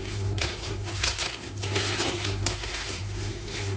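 Baking paper crinkling in irregular rustles as a roll of ready-made pizza dough is handled and unrolled, over a steady low hum.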